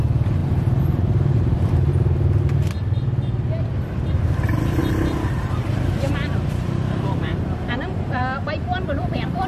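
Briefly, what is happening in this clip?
Busy street-market ambience: a steady low rumble of motorbike and road traffic.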